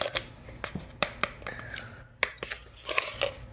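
Plastic scooper clicking and scraping inside a canister of powder as a level scoop is taken: a string of irregular sharp taps and knocks.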